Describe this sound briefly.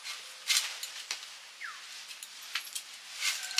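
Irregular small clicks and scrapes of hands at work close by: small river fish being cleaned and red amaranth stalks being stripped and trimmed.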